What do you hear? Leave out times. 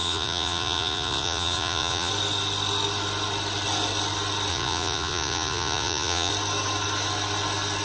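Jewelry lathe's electric motor running steadily while a hand-held diamond-plated wheel grinds against a spinning ring, a continuous grinding hiss over the motor's hum.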